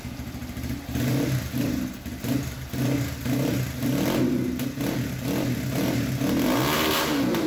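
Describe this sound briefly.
Crossfire RM 250 dirt bike engine and exhaust running at a standstill.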